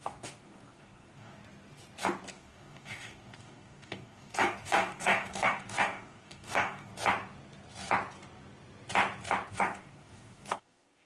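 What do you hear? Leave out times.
Knife chopping shallots on a plastic cutting board.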